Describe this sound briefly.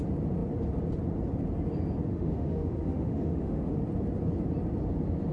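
Steady in-flight cabin noise of an Airbus A320: a loud, even rumble of engines and airflow heard from a passenger window seat.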